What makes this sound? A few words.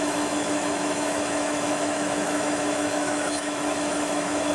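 machine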